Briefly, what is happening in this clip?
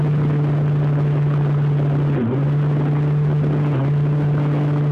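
Brushless electric motor and propeller of an RC model Cessna 182 in flight, heard from a phone taped to the plane: a loud, steady drone.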